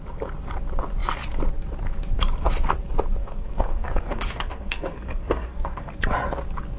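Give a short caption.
Close-miked chewing of tough, chewy steamed shellfish meat.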